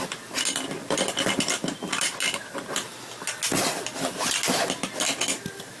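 Irregular clinks and taps of a plastic toy knocking against a small glass cup, starting about half a second in, a few of them sharper with a brief ring.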